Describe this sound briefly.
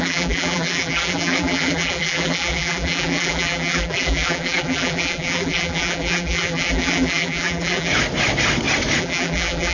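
Wooden hand-drill spindle spun back and forth between the palms in the notch of a wooden hearth board: a rasping, rhythmic wood-on-wood friction at a fast, even pace, grinding out the dust that builds an ember.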